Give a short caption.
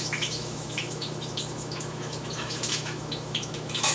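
Hush-puppy fritters frying fast in a hot skillet, a steady sizzle with scattered crackles and pops.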